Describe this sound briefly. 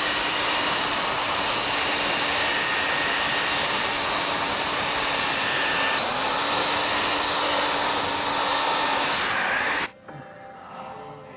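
Electric belt sander grinding back gelcoat on a fibreglass toe rail.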